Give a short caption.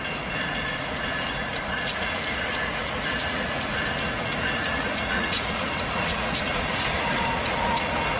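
Freight train led by two diesel locomotives rolling through a grade crossing, getting steadily louder as the engines come by. It turns into the rattle and clatter of the cars passing close. The crossing bell is ringing in regular dings throughout.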